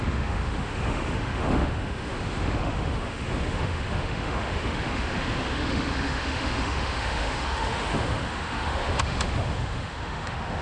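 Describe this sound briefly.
Car on the move: a steady rumble of engine and road noise, strongest in the low end.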